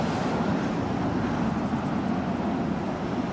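2016 Audi RS6 Avant's twin-turbo V8 engine and exhaust as the car drives past close by, loudest as it nears and easing off a little as it pulls away.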